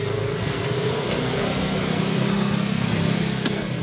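A motor vehicle's engine running past on the street, a steady hum that swells about halfway through and eases off near the end.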